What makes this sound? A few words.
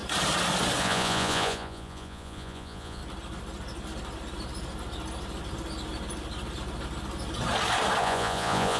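wood chopper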